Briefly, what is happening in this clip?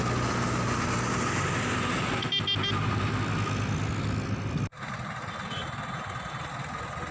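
Engines of heavy road vehicles running as they pass.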